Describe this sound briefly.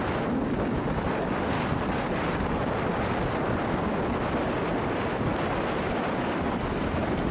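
Steady wind noise buffeting the microphone, a dense rushing with no engine tone in it, from the air stream of a fast downhill descent on a mountain road.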